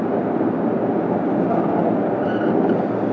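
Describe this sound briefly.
JR Kyushu 103 series 1500-subseries electric train heard from inside its motor car (MoHa 103-1503) running through a subway tunnel.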